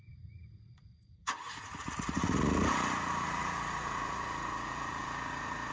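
Portable generator engine starting: it catches suddenly about one and a half seconds in, speeds up over the next second or so, then settles into steady running.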